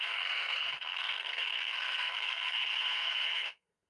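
Acoustimeter RF meter's speaker giving a loud, steady hissing buzz that cuts off suddenly near the end. It is the meter's audible rendering of a Wi-Fi signal, reading at its maximum of six volts per meter.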